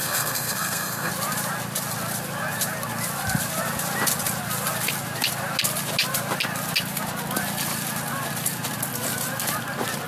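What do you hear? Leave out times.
Hoofbeats of a trotting Appaloosa horse.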